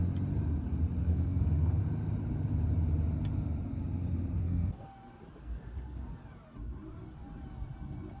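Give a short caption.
Mitsubishi Triton ute's engine revving hard while the ute is bogged in soft beach sand.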